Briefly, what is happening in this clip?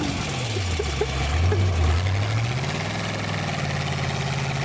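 An old Chevrolet sedan's engine revving hard, its pitch falling and climbing again several times as the wheels spin in wet grass and mud.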